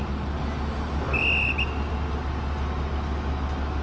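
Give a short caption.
Steady low drone of a ferry's engines running.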